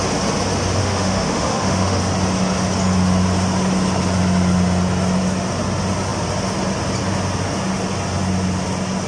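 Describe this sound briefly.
Kubota rice combine harvester running as it works through the paddy: the diesel engine and threshing machinery give a steady low drone that wavers slightly.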